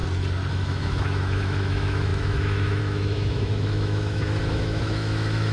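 Honda C90 motorcycle's small single-cylinder four-stroke engine running at a steady pace under way, with a hiss of wind and tyres on a loose gravel road.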